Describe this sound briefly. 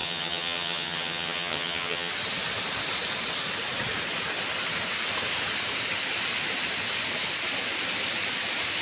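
Steady rush of stream water pouring over rock slabs and boulders at a small waterfall.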